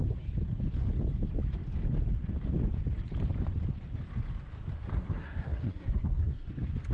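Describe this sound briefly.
Wind buffeting the microphone in an open boat on choppy lake water, a heavy, uneven rumble with waves lapping at the hull.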